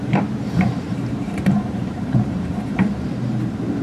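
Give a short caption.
Light, irregular metal clicks and taps as small rifle parts are handled and an Allen wrench is pressed against a spring-loaded plunger to push it into its captive pin.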